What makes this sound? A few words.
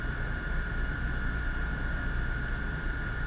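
electronic hum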